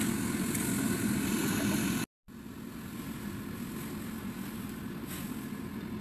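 Steady rumble of water at a hard boil in a wok, with a bundle of wheat noodles cooking in it. The sound breaks off for a moment about two seconds in and comes back quieter.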